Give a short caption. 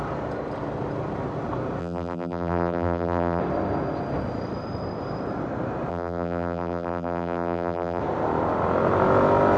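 Yamaha 155cc scooter engine idling in traffic at a stop.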